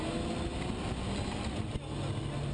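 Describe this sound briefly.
Steyr-Puch Pinzgauer's engine heard from inside the cab, pulling hard and rising in pitch.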